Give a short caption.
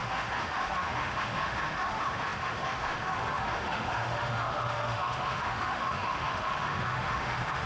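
Model railway train running on its track: a steady rattling hum of wheels and motor with a quick, even pulse, heard close up from aboard the train.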